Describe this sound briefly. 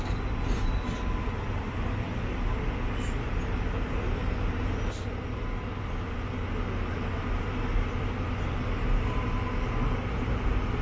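Hong Kong double-decker tram heard from on board while running along its tracks: a steady low rumble with a faint motor hum.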